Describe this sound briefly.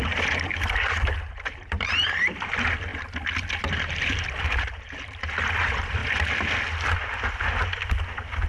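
Water rushing and splashing around a stand-up paddleboard riding breaking waves, with frequent sharp splashes. A steady wind rumble on the microphone of a camera mounted on the board's nose runs underneath.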